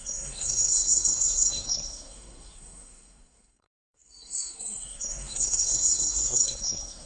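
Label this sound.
birdsong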